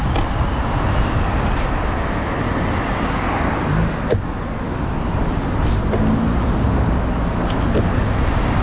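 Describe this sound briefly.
Wind rumbling on the microphone of a moving bicycle, mixed with road traffic noise.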